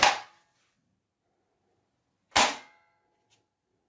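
Sharp gunshot-like cracks: two in quick succession at the start and a single one about two and a half seconds in, followed by a short ringing tail.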